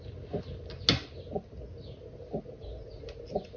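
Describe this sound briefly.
Plastic casing of a Knog PWR bike light being pried open with a small screwdriver.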